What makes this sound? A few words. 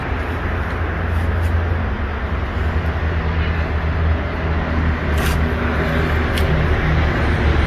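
vehicle engine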